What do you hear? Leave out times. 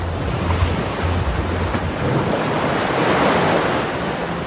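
Surf washing onto a sandy beach.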